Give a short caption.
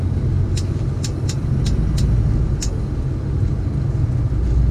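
Steady low engine and road rumble inside the cab of a 2005 Ford F-350 with the 6.0 Power Stroke turbo-diesel V8, driving slowly.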